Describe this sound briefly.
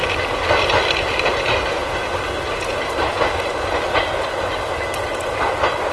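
DR1A diesel multiple unit running away into the distance.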